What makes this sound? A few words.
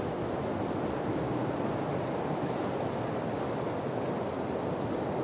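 insects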